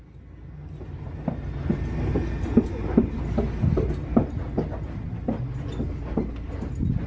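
Footsteps, about two a second, over a low rumble from a handheld camera being carried.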